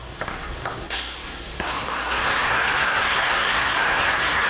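Table tennis ball clicking off bats and table in a quick rally, about five strokes, then the crowd applauding the won point from about two seconds in.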